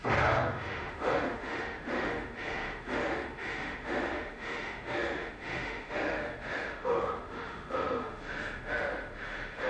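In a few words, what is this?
breathing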